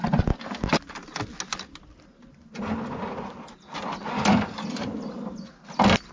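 Parts of a folding camp kitchen being handled during assembly: scattered clicks and knocks with bouts of scraping and rustling, and one loud sharp knock about six seconds in.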